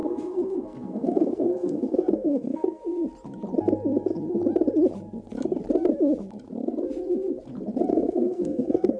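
White dove cooing: a series of low, wavering coos, one after another with only short breaks.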